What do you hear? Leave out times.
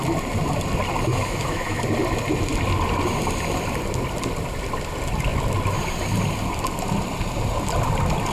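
Muffled underwater water noise picked up by a camera in its waterproof housing: a steady low rush with a few faint clicks.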